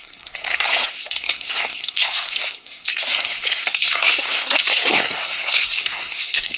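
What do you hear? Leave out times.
Shallow water sloshing and splashing irregularly, with many small crackling clicks.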